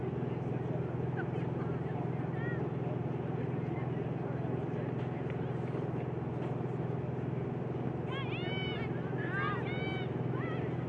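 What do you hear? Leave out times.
Distant, indistinct shouts and calls from players and coaches on a soccer field, coming in short scattered bursts, over a steady low mechanical hum.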